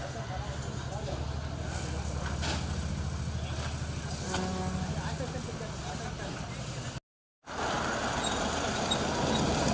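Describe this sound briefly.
Busy produce-market yard ambience.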